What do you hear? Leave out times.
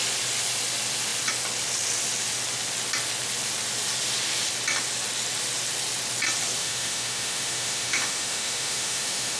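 Steaks sizzling in melted butter in a cast iron skillet.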